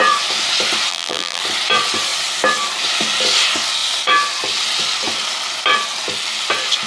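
A spoon stirring yogurt into green chillies frying in ghee: the spoon clinks against the pan every second or so, each clink ringing briefly, over a steady sizzle.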